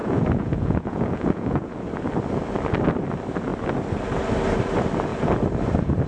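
Gusty wind buffeting the microphone, a loud uneven rumble that swells and drops.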